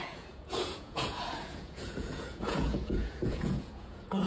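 Scattered soft knocks and rustles of people moving about, with a brief murmured voice sound near the end.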